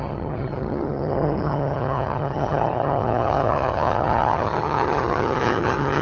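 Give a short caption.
Military fighter jet engines, loud and steady.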